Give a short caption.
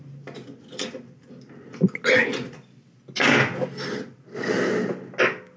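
Small handling noises from tweezers and fingers working on a Flipper Zero's opened plastic case and ribbon-cable connectors: three sharp little clicks, with short rustling scrapes between them.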